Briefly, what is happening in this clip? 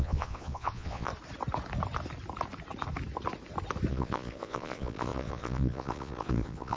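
Horse's hooves clip-clopping at a walk on a packed dirt track, a steady run of hoof strikes heard from the saddle.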